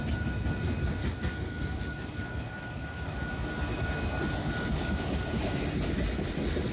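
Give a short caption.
Autorack freight cars rolling past close by, their wheels rumbling and clacking over the rail joints.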